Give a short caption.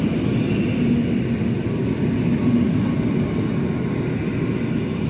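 Polregio electric multiple unit passing close by.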